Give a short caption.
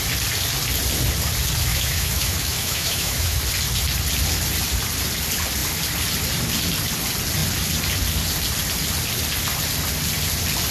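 Steady rain falling.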